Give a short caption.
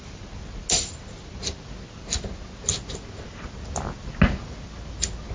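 Light, irregular metallic clicks, about ten of them.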